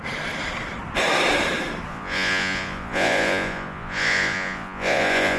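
A man breathing heavily, out of breath from running: three louder breaths about two seconds apart, with softer breaths between them.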